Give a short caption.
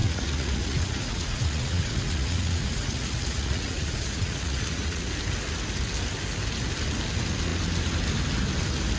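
Steady road traffic: cars passing on the streets around a town square, with low engine and tyre rumble that swells and fades a few times over a constant hiss.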